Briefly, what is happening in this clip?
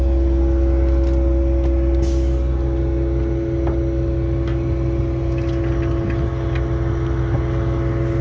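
Concrete boom pump truck's diesel engine running steadily, with a constant droning hum and a few light clicks.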